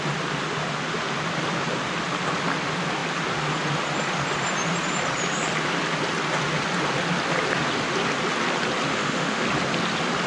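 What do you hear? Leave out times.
Shallow river running over rocks and stones, a steady rush of babbling water.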